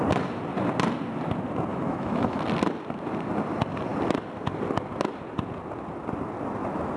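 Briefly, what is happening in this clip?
Aerial fireworks display: many shells bursting in quick succession with sharp bangs, over a steady wash of crackling and echoing rumble between them.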